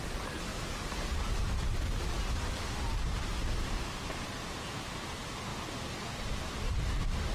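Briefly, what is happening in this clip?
Wind buffeting the microphone.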